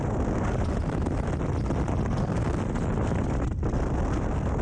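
Loud, steady wind rushing over the microphone of a fishing boat running at speed across choppy water, with the motor and water noise underneath.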